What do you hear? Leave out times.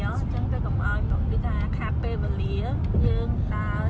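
Steady low rumble of road and engine noise inside a car's cabin at highway speed, under people talking.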